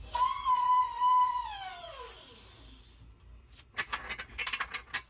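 Steel bed of an H-frame shop press being adjusted: a long squeal, steady and then falling in pitch, followed near the end by a quick run of metal clanks.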